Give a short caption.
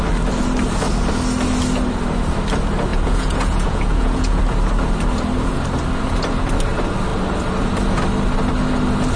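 Diesel engines of hydraulic excavators and dump trucks running with a low, steady rumble.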